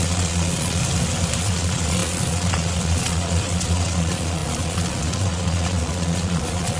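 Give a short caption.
Marinated beef slices sizzling and crackling in butter and sauce in a frying pan, steady throughout, over a constant low hum.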